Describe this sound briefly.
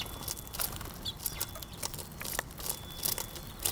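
House sparrows chirping at a seed feeder.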